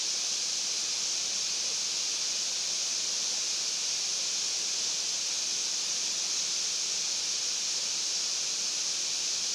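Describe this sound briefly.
Waterfall water rushing: a steady, even hiss weighted toward the high end.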